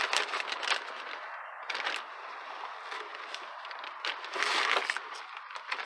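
A plastic bag crinkling and rustling as it is handled, in several short bursts, loudest near the end.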